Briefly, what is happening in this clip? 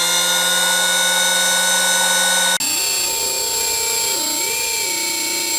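Dumore 8226 sensitive drill press's brushed motor running at high speed with a steady, many-pitched whine.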